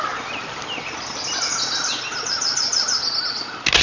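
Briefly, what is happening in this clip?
Riverside outdoor ambience: a steady hiss with birds calling, including two bursts of rapid high trilled notes.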